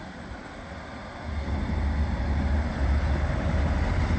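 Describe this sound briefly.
Northern Rail Class 156 diesel multiple unit pulling out and passing close by, its underfloor diesel engines running under power.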